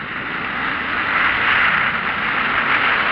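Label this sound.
vehicle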